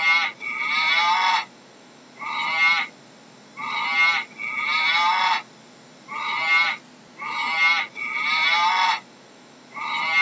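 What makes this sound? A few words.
animal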